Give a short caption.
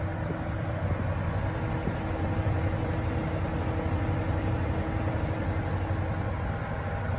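A 2013 Dodge Ram 1500 pickup's engine idling steadily.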